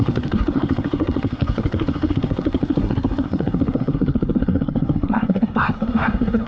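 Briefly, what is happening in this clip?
Motocross motorcycle engine running steadily at a fast idle, loud and close.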